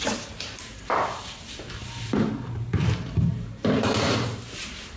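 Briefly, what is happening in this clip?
Cardboard packaging being handled: a cardboard box and the flaps of a shipping carton moved and set down, making a series of separate knocks and scrapes.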